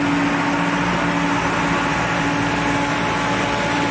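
A farm tractor's engine runs steadily while it powers a towed Jacto sprayer that blows a disinfectant mist. It makes an even, loud hiss over a constant engine hum.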